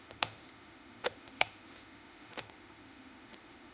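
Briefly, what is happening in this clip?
Scattered light clicks and taps of a plastic cup, domed lid and straw being handled, one at a time and irregularly spaced.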